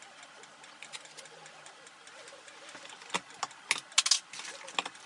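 Sped-up bench handling noise: after a faint steady background, a quick run of sharp clicks and knocks in the second half as small parts and tools are set down and picked up on a desk cutting mat.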